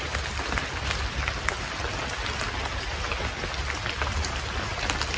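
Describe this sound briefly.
Steady rainfall, a constant hiss of rain with many individual drops ticking sharply close by.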